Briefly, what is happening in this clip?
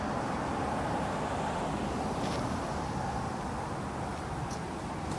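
Steady road traffic noise: a constant hum of passing cars.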